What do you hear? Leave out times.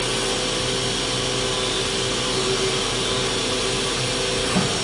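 1995 Haas VF-3 CNC mill's spindle driving an end mill in a slow plunge cut into a soft-jaw block: a steady machine whine under the loud, even hiss of the compressed-air coolant mister.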